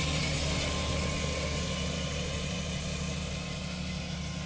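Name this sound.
tractor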